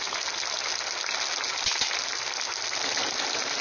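Tomato and octopus sauce sizzling in a pan, a steady fine crackle, with two sharp clicks about two seconds in.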